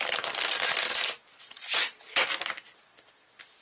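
A deck of blue-backed playing cards being riffle-shuffled: a fast run of flicking cards lasting about a second, then two shorter bursts of card noise as the deck is handled again.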